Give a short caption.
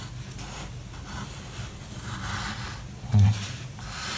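Pencil scratching on paper in a run of short drawing strokes, sketching a vase outline.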